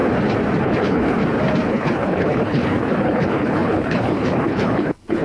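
Running noise of a replica vintage railway carriage heard from inside, a steady rumble with the wheels clicking over rail joints. The sound cuts out for a moment about five seconds in.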